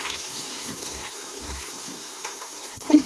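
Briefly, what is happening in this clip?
Hot oil sizzling and bubbling around poha and potato cutlets deep-frying in a kadai, with a few clinks and knocks of a metal wire skimmer against the pan and a steel plate as fried cutlets are lifted out.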